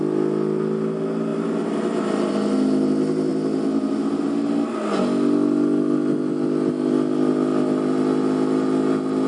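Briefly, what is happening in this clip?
Zontes G1 125's single-cylinder four-stroke engine running under way, its pitch sinking as the throttle eases and climbing again as it pulls.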